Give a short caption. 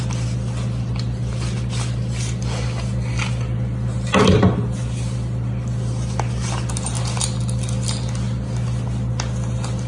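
Clothing rustle and handling of a knife and its sheath.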